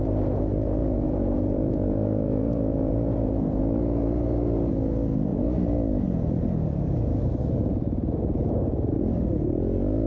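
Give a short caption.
Dirt bike engines revving, their pitch climbing and dropping again and again as the throttle is worked, with more than one bike running at once.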